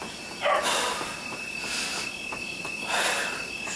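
A woman breathing hard through an abdominal exercise, three audible breaths about a second apart, over a steady high-pitched whine.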